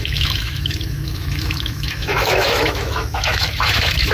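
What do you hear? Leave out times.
Shallow muddy water splashing and dripping in irregular bursts, as an aluminium basin is lifted out of the puddle and the water settles.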